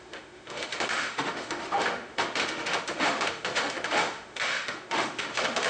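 Hand ratchet clicking in repeated short runs of strokes as a screw is driven in.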